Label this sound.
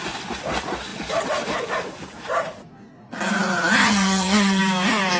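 dog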